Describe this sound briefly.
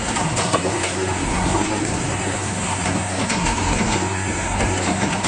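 JCB 3DX backhoe loader's four-cylinder diesel engine running steadily while the backhoe arm digs and scoops sand.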